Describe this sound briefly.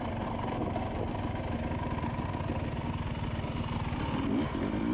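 Husqvarna TE300i two-stroke dirt bike engine running under load on a trail.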